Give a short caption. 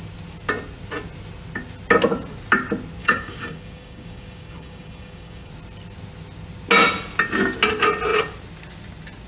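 Steel hand tool clinking and knocking against the pump shaft and shaft seal parts while the seal is being prised loose. The strikes are short, irregular and metallic, coming in small groups with quiet gaps.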